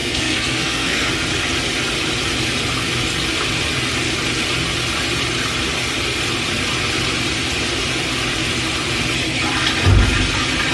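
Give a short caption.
Water running steadily in a bathroom, a continuous hissing rush that cuts in and cuts off abruptly.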